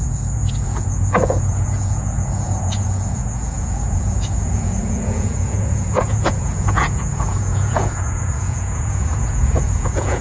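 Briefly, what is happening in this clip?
Steady high-pitched insect chorus, a continuous cricket-like trill, with a handful of sharp clicks and snaps as peppers are cut and picked.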